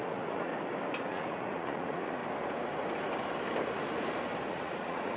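Steady, even noise of heavy machinery at work, an excavator and a large dump truck running, with no rise or fall in level. There is a faint click about a second in.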